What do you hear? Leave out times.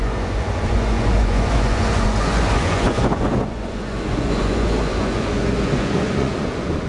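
EMD G16 diesel locomotive hauling a freight train through a station at speed.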